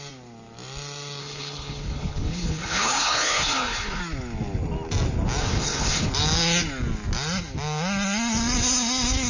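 Small two-stroke petrol engine of a 1/5-scale FG radio-controlled buggy, running steadily at first, then revving up and down hard again and again from about one and a half seconds in as it is driven.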